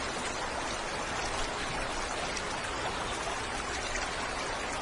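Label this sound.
water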